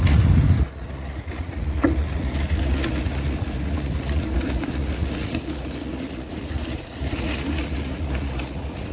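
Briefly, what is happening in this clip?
Outdoor city street ambience.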